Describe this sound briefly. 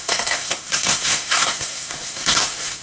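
Foil pouch being opened and handled.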